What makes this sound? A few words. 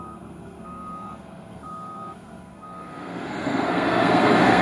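backup alarm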